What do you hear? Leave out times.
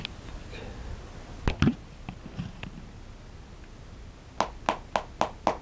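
Sharp taps from a Red Seal long cut mint snuff tin being handled: one loud tap.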